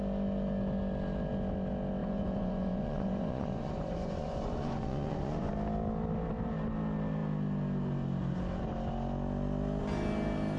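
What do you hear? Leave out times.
Sport motorcycle engines running hard at road speed, their pitch rising and falling several times as the riders roll the throttle on and off through the bends.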